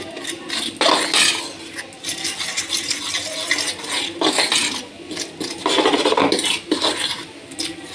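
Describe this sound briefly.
A utensil stirring and scraping against a ceramic bowl, mixing a thick flour, egg and water batter, with irregular clinks and a few louder strokes.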